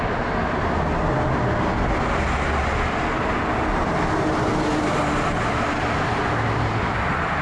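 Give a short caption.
Wind rush and road noise from riding a bicycle along a public road.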